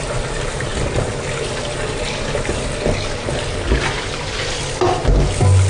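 Tap water running into a stainless steel sink while a wok is scrubbed with a sponge under the stream. A couple of sharp knocks stand out a little after four and a half seconds in.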